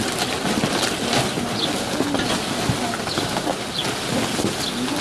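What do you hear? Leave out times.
Dry peeled tree-bark strips rustling and crackling as armfuls are piled by hand onto a cart.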